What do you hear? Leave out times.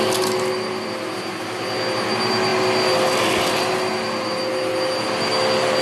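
Upright vacuum cleaner running steadily as it is pushed over carpet, its motor giving a constant whine.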